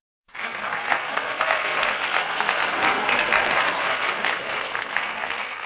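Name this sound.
applause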